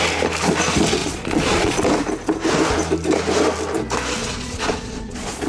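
A cat scrambling inside a cardboard box, its claws and body rapidly scratching and rustling against the cardboard, dying down near the end.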